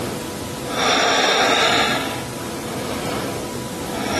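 A woman breathing audibly and slowly while holding a seated yoga pose: a soft breath about half a second in, lasting about a second and a half, and another starting near the end.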